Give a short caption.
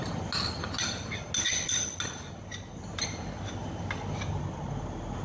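Spoon clinking and scraping against a ceramic bowl while scooping out thick melted chocolate.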